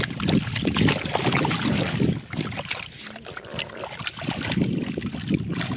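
Shallow water sloshing and splashing, with many small sharp splashes and knocks, growing fainter over the last few seconds.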